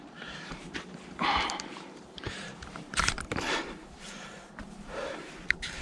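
A hiker's footsteps scuffing and crunching on a steep, wet, slippery path, with a few clicks. Breaths come at intervals of a second and a half or more.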